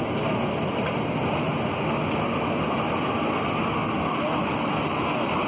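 Concarril NS-88 rubber-tyred metro train heard from inside the car as it pulls out of a station: a steady rushing running noise that grows louder as it gathers speed.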